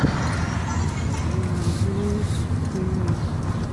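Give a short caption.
A car driving, its engine and road noise a steady low rumble heard inside the cabin.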